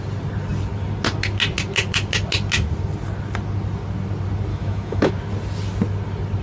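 A quick run of about nine sharp clicks, some six a second, followed a few seconds later by one more.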